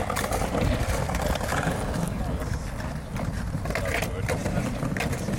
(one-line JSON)
{"title": "Tempelhof, Berlin, Deutschland - skater area", "date": "2015-07-26 20:25:00", "description": "Skater's area on the former Tempelhof airport\n(Sony PCM D50, DPA4060)", "latitude": "52.47", "longitude": "13.41", "altitude": "46", "timezone": "Europe/Berlin"}